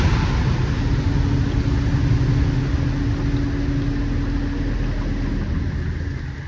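LaserWash 360+ touchless in-bay car wash machinery running: a steady rumble and hiss that slowly fades. A steady hum comes in about a second in and stops about a second before the end.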